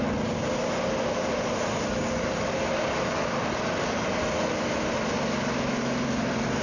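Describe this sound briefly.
Ford Explorer's engine revving hard as the SUV pushes through deep mud.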